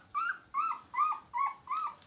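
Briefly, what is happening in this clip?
Yorkshire terrier puppy crying.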